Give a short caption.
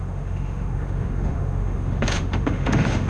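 Blackpool Boat tram 606 rolling on the rails with scattered wheel clicks over joints.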